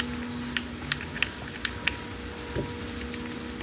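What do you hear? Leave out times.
Scattered light ticks and clicks of hands working on a TV circuit board.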